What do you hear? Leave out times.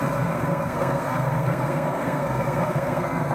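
An engine running at a low steady hum.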